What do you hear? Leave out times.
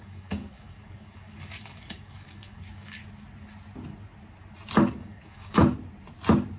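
Sliced onions sizzling in a frying pan while a spatula stirs them, with light clicks.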